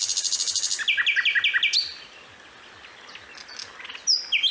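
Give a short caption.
Nightingale singing.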